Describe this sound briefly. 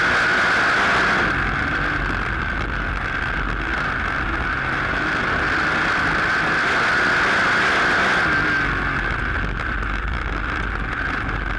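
Sprint-style race car engine running at racing speed, heard onboard the car.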